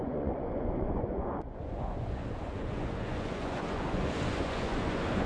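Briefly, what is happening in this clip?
Rushing whitewater of a river rapid around a kayak running it, heard up close on the boat's camera.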